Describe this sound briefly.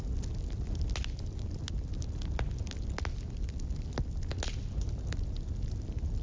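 Ballpoint pen on textbook pages: irregular sharp clicks and light scratches as the pen touches down and underlines, over a steady low hum.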